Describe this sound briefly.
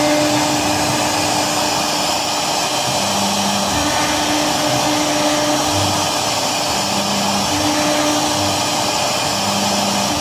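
CNC router spindle running steadily while its bit cuts grooves into a wood board, a constant whirring hiss.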